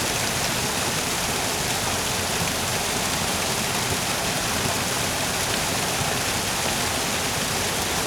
Lithuania, Utena, small waterfall at the swamp
the swamp is frozen, however this small waterfall is still alive